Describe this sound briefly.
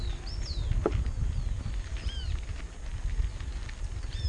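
Mountain bike rolling down a gravel road: low wind noise on the microphone and tyres crunching over the gravel.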